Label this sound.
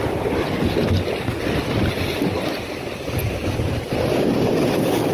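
wind and waves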